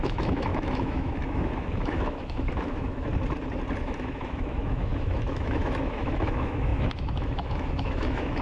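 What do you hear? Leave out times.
Wind rushing over the camera's microphone as a mountain bike rolls down a dry dirt trail, with tyre crunch and small clicks and rattles from the bike.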